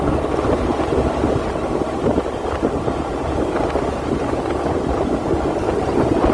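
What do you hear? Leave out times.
Steady rush of wind buffeting the microphone while moving along a road, with a vehicle's engine running underneath.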